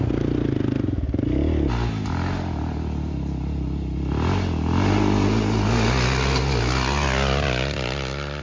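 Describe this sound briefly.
Sport ATV engine running hard under throttle on a steep shale hill, its pitch rising and falling with the throttle.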